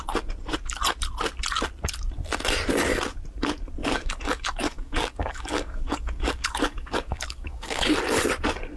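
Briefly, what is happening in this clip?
Close-miked crunchy chewing of a mouthful of food, a dense run of small crunches.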